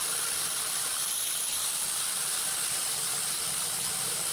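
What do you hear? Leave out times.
Small handheld grinder with a red abrasive disc running against a rusty chainsaw chain, scouring off the rust: a steady high-pitched whine over a hiss.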